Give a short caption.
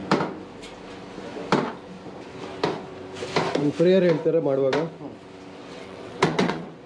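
Long steel ladle clanking against a large copper biryani pot (chembu) as the mutton biryani is stirred.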